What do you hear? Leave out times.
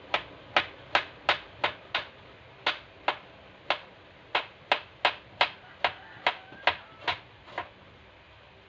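Kitchen knife slicing bamboo shoots on a plastic cutting board, each stroke a sharp knock.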